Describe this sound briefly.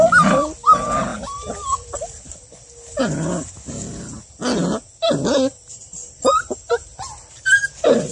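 Six-week-old redbone coonhound puppies playing, giving short high whines and yips that bend in pitch, in scattered bursts with quiet gaps between.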